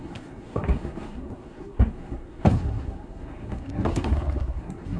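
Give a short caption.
A handful of scattered knocks and bumps.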